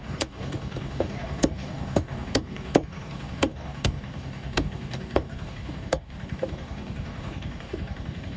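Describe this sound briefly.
Cleaver chopping through fish on a wooden chopping block: sharp knocks at an uneven pace, often in quick runs, over a steady low rumble.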